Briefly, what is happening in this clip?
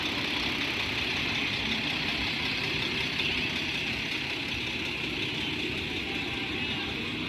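A vehicle engine running steadily, with a heavy low rumble.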